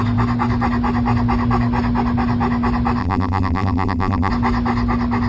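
Dog panting fast and evenly, the strokes stopping briefly near the end, over a steady low hum.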